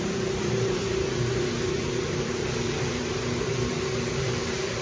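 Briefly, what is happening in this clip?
Rotary floor buffer running steadily, its motor humming as the pad spins over a hardwood floor.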